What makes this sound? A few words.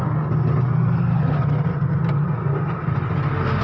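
vehicle engine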